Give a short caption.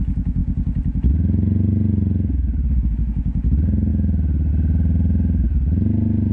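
Honda CB500X's parallel-twin engine through a LeoVince LV10 exhaust, heard close to the exhaust while riding.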